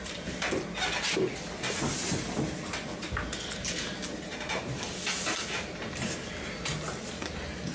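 Paper raffle slips being picked up and handled on a wooden tabletop: light rustling with scattered small taps and scrapes.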